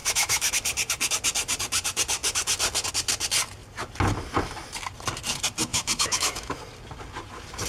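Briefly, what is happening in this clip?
Emery cloth rubbed by hand around the inside of a wheel-bearing bore in a metal hub housing.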